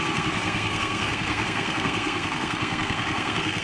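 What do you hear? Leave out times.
Honda GX240 8 hp single-cylinder engine running steadily on gasoline, its hydrogen cells switched off.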